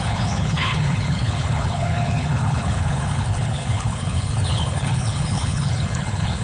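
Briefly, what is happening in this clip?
Small birds chirping over a steady low rumble that does not fade.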